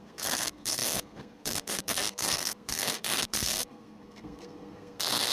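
MIG welder arc crackling in about ten short bursts, stopping and starting as tack welds go onto steel plate; after a pause, a longer burst of welding near the end.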